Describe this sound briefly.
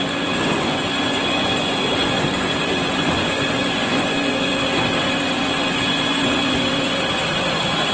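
Cooper short-log overhead sawmill with vertical edgers running steadily: circular saw blades spinning and motors running, with a steady high whine over the machine noise.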